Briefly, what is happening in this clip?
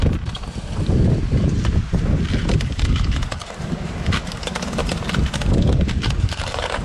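Dried corn being shelled by hand: cobs scraped in repeated, uneven strokes down a wooden board sheller with a metal prong, and the loosened kernels rattle into a plastic basin.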